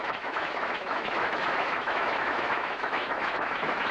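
Audience applauding: many people clapping steadily as a speaker is called to the stage.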